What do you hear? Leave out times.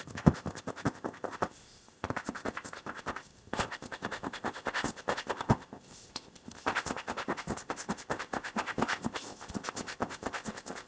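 Scratching the coating off a $20 Deluxe 7's Playbook scratch-off lottery ticket in rapid strokes. The strokes come in bouts.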